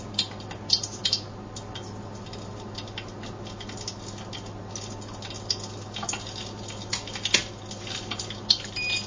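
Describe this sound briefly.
Hot mineral oil at about 160 °C in a steel saucepan.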